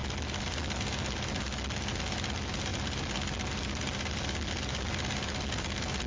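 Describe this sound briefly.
Steady, loud drone of an aircraft's engine and rushing air, heard from aboard the aircraft in level flight, with a constant low hum underneath.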